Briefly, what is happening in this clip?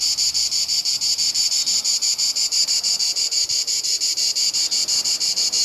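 Steady, high-pitched chorus of chirping insects.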